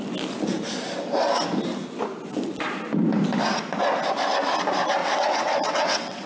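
Chalk scraping on a chalkboard as a word is handwritten: a run of short, irregular strokes with a few sharp taps.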